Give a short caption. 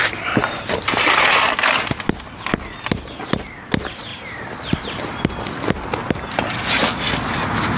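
Gritty scraping and crunching of crushed stone and dry Quikrete concrete mix being shovelled and worked by hand around concrete landscape edging blocks.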